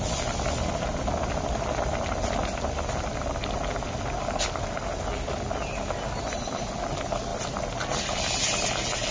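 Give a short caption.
Curry broth at a rolling boil in an aluminium pot, bubbling steadily with small pops.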